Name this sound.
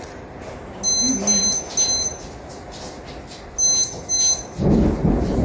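lightning detector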